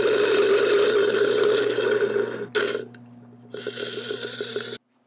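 A loud, drawn-out belch that breaks off about two and a half seconds in, followed by a second, shorter, fluttering belch that cuts off suddenly about four and a half seconds in.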